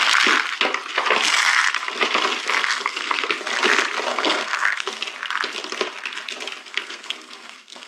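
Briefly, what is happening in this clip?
Dry soap being crushed and crumbled by hand: a thin soap box packed with rolled soap curls crackling and crunching into flakes. It comes in three long spells of dense crackling.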